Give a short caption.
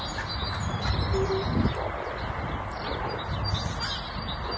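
A flock of gulls calling, many short calls overlapping one another, over a low, gusting rumble of wind on the microphone.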